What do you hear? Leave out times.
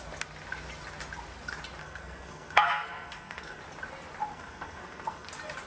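Water splashing and dripping, broken by many small knocks and clinks and a few louder clatters, as a parrot plays in its water bowl and tips it over.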